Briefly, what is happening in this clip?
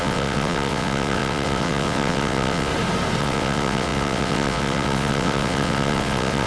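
Beef fat simmering in water in a wok to render tallow, under a steady kitchen hum and hiss.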